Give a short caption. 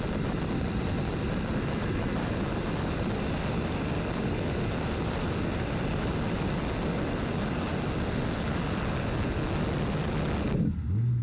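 Modified pulling tractor's engine, heard onboard. It runs steadily at low revs.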